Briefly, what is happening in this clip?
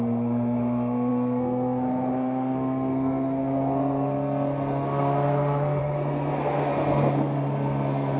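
Mazda Miata race car's four-cylinder engine pulling hard under acceleration, heard from inside the cabin. Its pitch climbs slowly.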